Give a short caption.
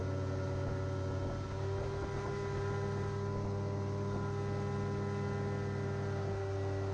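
Outboard motor of an aluminium jon boat running steadily at speed.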